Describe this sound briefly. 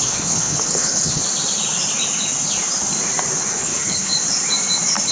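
A steady, shrill chorus of insects stridulating in summer vegetation.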